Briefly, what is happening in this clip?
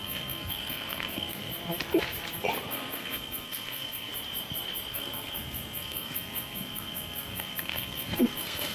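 Night insects calling steadily: a continuous high cricket trill with a fast, even pulsing higher above it. A few short knocks and rustles break in.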